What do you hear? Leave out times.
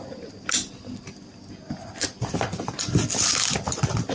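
Eating by hand: fingers working rice and chicken curry on a plate and pulling the meat apart, with chewing and mouth sounds. Many short, irregular clicks and smacks.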